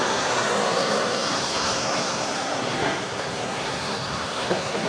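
Several electric RC racing trucks running together on a dirt track: high motor whines rising and falling in pitch over a steady hiss.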